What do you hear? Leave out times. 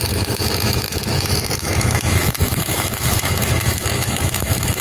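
Electric arc welding on a steel pipe joint with a stick electrode: the arc crackles and hisses steadily, over a low steady hum.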